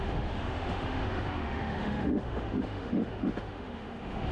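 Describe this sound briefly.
Husqvarna TE250i fuel-injected two-stroke enduro engine being ridden on a trail, revving up and down again and again as the throttle is opened and closed.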